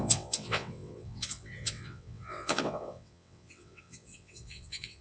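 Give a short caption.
Small metal parts clinking and clicking as they are handled and refitted by hand. The sharp clicks are scattered.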